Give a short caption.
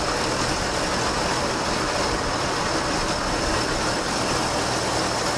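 John Deere tractor's diesel engine running, heard across several abrupt cuts.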